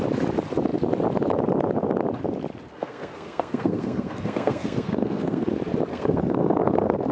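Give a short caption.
Wind buffeting the microphone in gusts over water rushing and slapping along the hull of a small sailing dinghy under way in choppy water.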